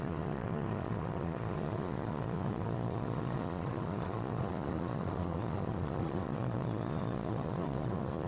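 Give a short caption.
Steady road and engine noise heard inside a car cabin cruising at motorway speed, a constant low drone with tyre rush above it.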